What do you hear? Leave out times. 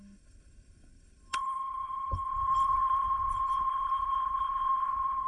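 Pure sine tone from a phone's tone-generator app, played into a condenser microphone to show the harmonics the microphone adds.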